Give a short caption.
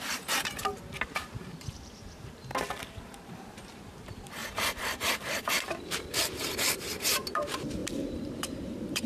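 Hand saw cutting through a branch in two bouts of quick back-and-forth strokes.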